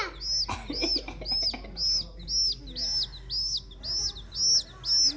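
Baby chick peeping over and over, a short high arched peep about twice a second.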